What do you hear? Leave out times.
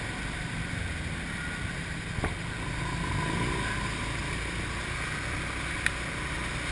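Motorcycle under way, its engine giving a steady low rumble mixed with road and wind noise.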